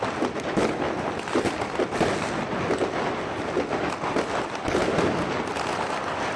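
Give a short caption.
Fireworks and firecrackers going off all around: a continuous crackling, banging barrage of many rockets and bangers at once.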